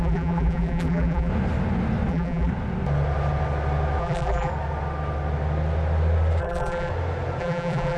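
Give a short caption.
KiHa 40 series diesel railcar's engine idling with a steady low rumble.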